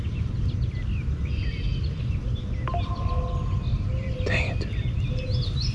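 Small birds chirping and singing, with a quick run of rising notes near the end, over a steady low background rumble. A brief rush of noise comes about four and a half seconds in.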